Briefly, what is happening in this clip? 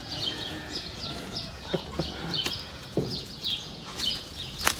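Chickens clucking and calling.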